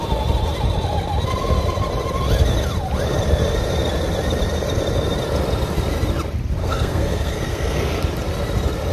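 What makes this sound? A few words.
electric motor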